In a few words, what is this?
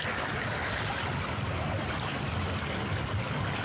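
floodwater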